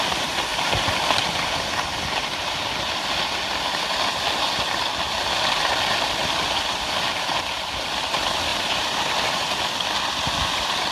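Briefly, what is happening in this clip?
Skis sliding over groomed snow.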